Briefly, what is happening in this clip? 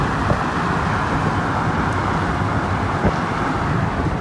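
Car travelling at highway speed: a steady, loud rush of road and wind noise, with a couple of faint knocks.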